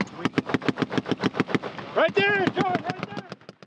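Automatic weapon fire: a fast, steady run of shots about eight a second, ending abruptly just before the end.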